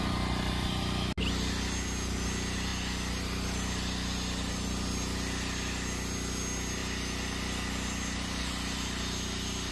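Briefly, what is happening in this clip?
A steady motor hum runs throughout, with a cordless drill spinning a round scrub brush to agitate cleaning solution into upholstery fabric.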